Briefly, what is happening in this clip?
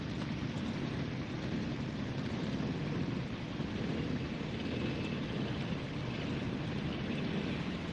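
Many classic AJS and Matchless motorcycle engines running together at idle, a steady mingled engine sound.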